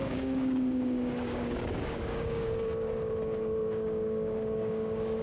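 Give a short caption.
Sport motorcycle engine running steadily at road speed, with wind rushing over the helmet microphone.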